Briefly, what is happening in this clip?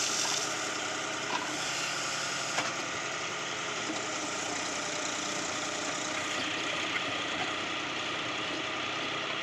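Farm tractor's diesel engine running steadily while driving a BULL tractor-mounted backhoe as it digs soil, with a few short knocks and a couple of brief stretches of hiss.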